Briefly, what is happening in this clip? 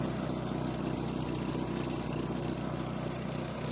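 Small single-cylinder pull-start gas engine on a K&M rock crusher running steadily, its tone shifting a few times.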